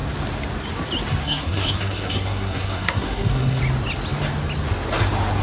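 Newly hatched ducklings peeping: short rising chirps, several a second, with a few clicks of bills pecking at feed in an aluminium basin. A low hum runs underneath, shifting in pitch.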